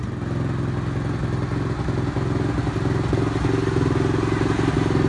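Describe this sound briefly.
Small dirt bike engine idling steadily.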